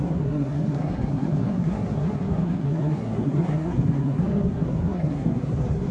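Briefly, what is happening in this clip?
A 32-foot cabin cruiser's engine running steadily under way, a constant low drone, with water washing along the hull.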